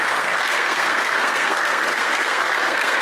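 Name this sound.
applause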